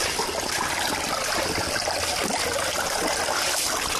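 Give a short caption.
Shallow rocky stream trickling over stones, with irregular footsteps and scuffs on wet rocks mixed in.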